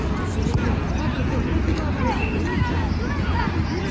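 A single sharp thump of a football being kicked, about a second in, with a fainter knock later, over distant children's shouts and a steady low rumble.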